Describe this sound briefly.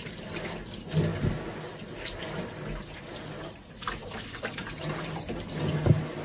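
Tap water running into a sink, with intermittent knocks and clatter of things being handled in it.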